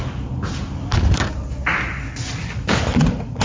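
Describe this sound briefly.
A phone camera being picked up and handled: knocks, bumps and rubbing of fingers on the phone and its microphone.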